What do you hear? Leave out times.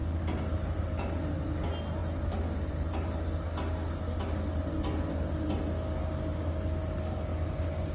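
A boat engine running steadily at cruising speed: a low, even drone with a steady higher hum over it.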